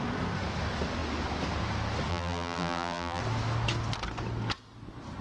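Steady outdoor background noise with a low hum, a few light clicks as the front door is opened, then the noise falls away abruptly about four and a half seconds in.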